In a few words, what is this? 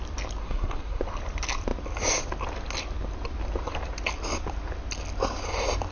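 eating noodles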